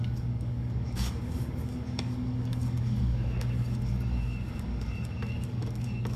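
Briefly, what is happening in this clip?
Metal spatula scraping and clicking against a glass plate while working linseed oil into a fine powder to a putty-like paste.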